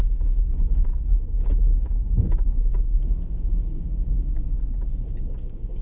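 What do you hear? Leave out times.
Suzuki Grand Vitara SUV driving slowly along a rough dirt trail.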